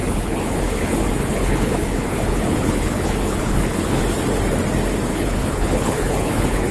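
Steady noise aboard a boat under way on a river: the rush of water and wind over a constant low engine hum.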